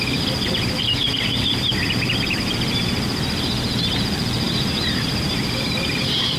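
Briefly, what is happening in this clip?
Bush ambience: a steady high-pitched insect drone.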